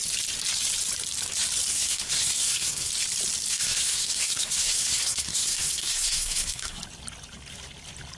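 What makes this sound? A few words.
water splashing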